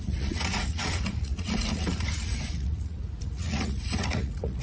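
Soft scratching and scattered light taps from a small animal moving inside a wooden crate, with a few sharper clicks; the sharpest comes a little over four seconds in.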